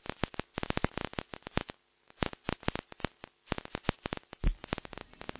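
Irregular crackling clicks, several a second, stop about four and a half seconds in. A low thud follows, then a low rumble that slowly grows louder.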